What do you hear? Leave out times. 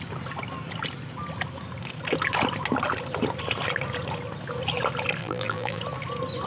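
Catfish thrashing and gulping at the water's surface in a crowded school: irregular splashes and slurping.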